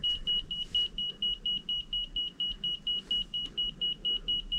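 Handheld EMF meter beeping its alarm in a fast, even string of short high beeps, about seven a second, starting a moment in. The alarm signals a high electromagnetic field reading.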